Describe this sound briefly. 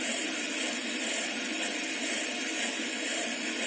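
Automatic cotton wick making machine running steadily with a constant mechanical whirr as it produces cut cotton wicks.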